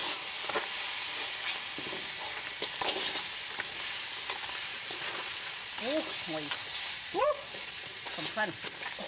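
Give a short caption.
Crab pieces frying in a hot wok with a continuous sizzle, while a metal ladle and spatula toss them, scraping and knocking against the pan.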